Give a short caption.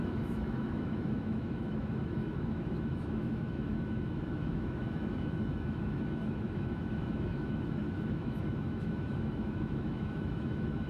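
Steady cabin noise of a jet airliner on its landing approach, heard from inside the passenger cabin: a deep, even rumble of engines and airflow with a constant thin whine from the engines over it.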